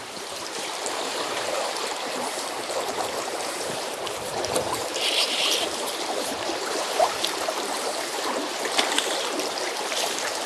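Shallow river current rushing steadily, with a few small splashes in the second half as a hooked brook trout thrashes at the surface beside a landing net.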